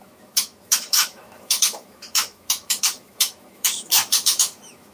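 Adult white-rumped shamas giving about fifteen sharp, clicking alarm calls, irregularly spaced and coming quicker around four seconds in: the parent birds are agitated at their nest being disturbed.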